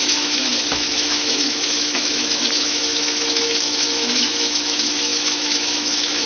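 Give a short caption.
Pieces of chicken breast sizzling steadily as they fry in a skillet, with a few sharp clicks of metal tongs against the pan as they are turned. A steady low hum runs underneath.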